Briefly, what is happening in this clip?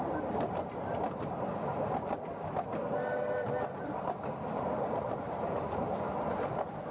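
Narrow-gauge steam train carriage running along the line, heard from on board: a steady rumble and rattle with wheels clicking over the rail joints.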